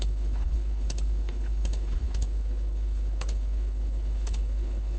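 Computer mouse buttons and keyboard modifier keys clicking as faces are selected in 3D software: a handful of sharp clicks, some in quick pairs, about one a second, over a steady low hum.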